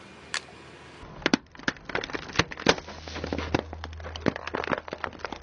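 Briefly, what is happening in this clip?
A car tyre rolling over and crushing small plastic objects such as bead necklaces and toys, giving repeated bursts of cracking and crackling, one crush after another with short pauses between.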